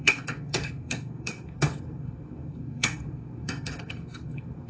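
Spatula clinking against a stainless steel skillet while stir-frying shrimp and vegetables: about a dozen sharp, irregular knocks, over a low steady hum.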